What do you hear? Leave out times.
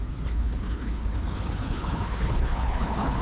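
Road traffic.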